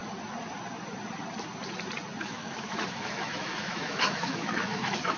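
A steady high-pitched insect drone, with a few faint clicks about four seconds in and near the end.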